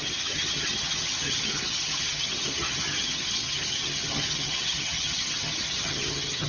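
Bathroom sink faucet running steadily, its stream falling onto hair and into the basin as it is rinsed.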